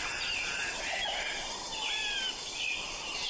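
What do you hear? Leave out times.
Several small birds chirping and calling over a steady hiss, many short rising and falling whistled notes overlapping.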